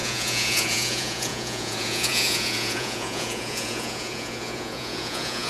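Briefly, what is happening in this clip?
Marble rolling along Quercetti Skyrail plastic marble-run track: a continuous rattling roll that swells and fades as it runs through the curves.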